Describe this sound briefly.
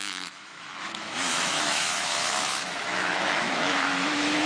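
Motocross dirt-bike engines racing on the track, revving up and backing off as the riders work the throttle over the jumps.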